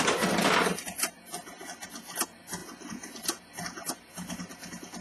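Sharp XE-A101 cash register completing a cash sale: a loud rattle in the first second as the cash drawer springs open, then the built-in receipt printer running in a string of irregular clicks.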